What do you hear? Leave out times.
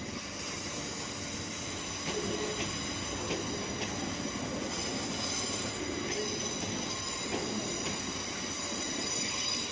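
London Northwestern Railway Class 350 Desiro electric multiple unit running into the platform and slowing, with a steady rumble and several high-pitched squeals as it brakes.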